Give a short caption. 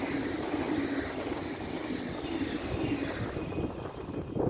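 Red regional passenger train passing close by at speed.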